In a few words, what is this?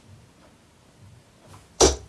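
dart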